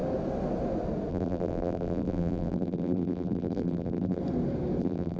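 Tropical-storm wind blowing steadily with rain, a low, unbroken rumble.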